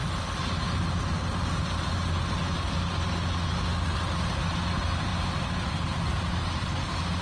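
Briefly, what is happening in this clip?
Kubota DC-70 rice combine harvester's diesel engine running steadily as it harvests, a constant low drone.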